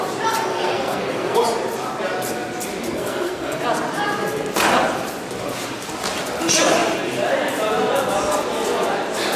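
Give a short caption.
Voices calling out and talking in a large, echoing sports hall around a boxing ring.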